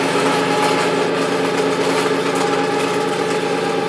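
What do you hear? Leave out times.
Tamiya Scania R620 radio-controlled model truck driving and pushing a snowplough blade through snow, with a steady engine-like hum.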